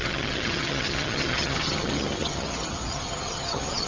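Safari 4x4's engine running steadily as it drives across open grassland, dropping away about three seconds in. After that comes quieter open-air ambience with faint high chirping.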